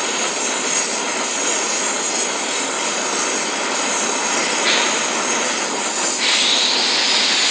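Oxy-acetylene torch flame running with a steady hissing rush while heating a copper-to-steel pipe joint for brazing. The copper is not yet hot enough for the silver solder to flow.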